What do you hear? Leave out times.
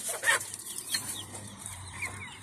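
Chickens clucking while they peck at food scraps on the ground.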